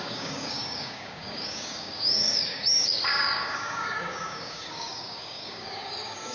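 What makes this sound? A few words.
bird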